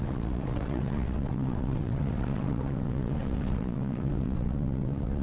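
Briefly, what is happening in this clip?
Jet ski engine running at a steady speed, with wind buffeting the microphone and water rushing and splashing around the hull.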